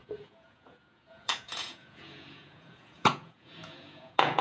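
Bottles and a can being put down and picked up on a hard tabletop: about five sharp knocks and clacks, some in quick pairs, the loudest a little past three seconds in and near the end.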